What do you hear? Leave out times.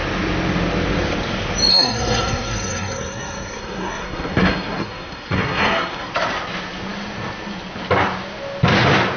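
Rear-loading garbage truck running at the curb, with repeated knocks and bangs as recycling carts are tipped and emptied into its hopper.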